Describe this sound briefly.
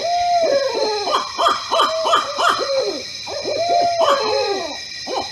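Barred owls calling at night: bouts of rapid, cackling hoots mixed with drawn-out, arching notes, coming in five bursts separated by short pauses. The last burst is the longest, with several call series overlapping. Faint steady high-pitched tones run underneath.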